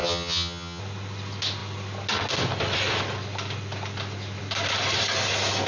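Metal baking tray being slid into an open wall oven, clanking and scraping against the oven rack, with the loudest knock about two and a half seconds in. A steady low hum runs underneath and stops near the end.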